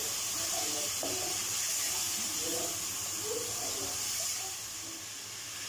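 Chicken pieces sizzling in masala in a wok as a spatula stirs them, with a couple of spatula clicks against the pan early on. The sizzle drops about four seconds in.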